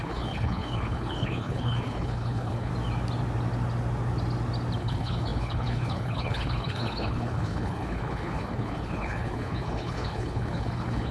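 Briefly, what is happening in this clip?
Songbirds chirping and calling.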